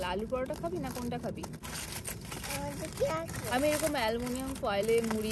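A woman speaking, with aluminium foil crinkling as a food parcel is unwrapped.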